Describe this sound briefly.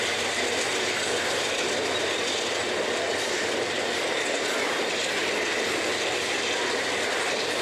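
A freight train's ore wagons rolling past close by: a steady rattle and clatter of steel wheels on rail, with faint wheel squeal.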